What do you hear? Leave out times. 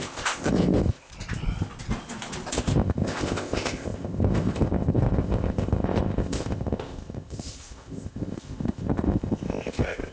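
Footsteps scuffing and clattering over a debris-strewn floor.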